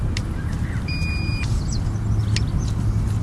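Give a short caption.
Handheld metal-detector pinpointer beeping as it is probed into the soil of a dug hole, signalling metal nearby. It gives four high steady beeps.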